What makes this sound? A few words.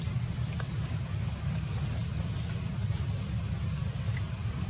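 background noise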